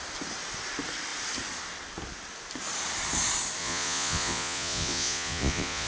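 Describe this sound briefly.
Footsteps on the wooden plank floor of a covered bridge walkway: a regular series of dull knocks at walking pace.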